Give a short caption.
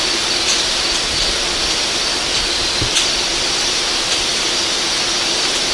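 Wind rustling the leaves of the trees, a steady hiss.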